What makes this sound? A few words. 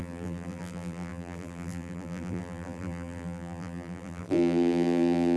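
outboard motor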